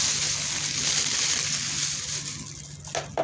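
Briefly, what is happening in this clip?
Rustling, crinkling noise.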